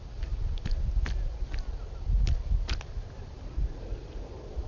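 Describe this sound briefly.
Handling noise close to the microphone over a low wind rumble.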